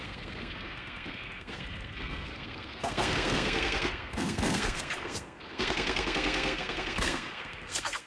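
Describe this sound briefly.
Battle gunfire in a war drama: several long bursts of rapid machine-gun fire and scattered single rifle shots.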